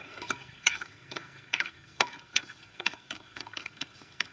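Metal spoon stirring a runny sauce in a glass bowl, clinking against the glass in irregular sharp clicks, several a second.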